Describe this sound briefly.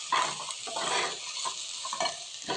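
Metal spoon stirring kidney beans, potatoes and spices in an oiled pressure cooker pot, scraping the pot in several strokes over a steady sizzle: the masala being fried in.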